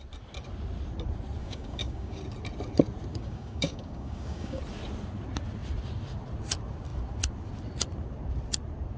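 Scattered light clicks and knocks of handling, then a loud hiss that starts about half a second before the end as a firework fuse is lit and sputters out sparks.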